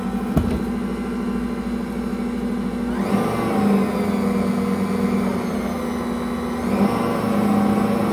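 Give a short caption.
Ankarsrum stand mixer running, its stainless steel bowl turning under the roller and scraper as it mixes bread dough.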